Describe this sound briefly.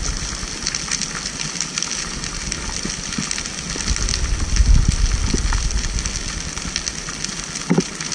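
Underwater ambience over a rocky reef: a steady fine crackling and clicking.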